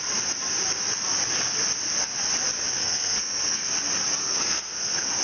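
A chorus of cicadas in a tree: a loud, steady high-pitched hiss that pulses slightly, over a low murmur of street and crowd noise.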